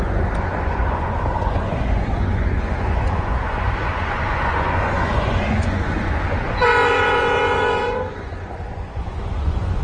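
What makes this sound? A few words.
train horn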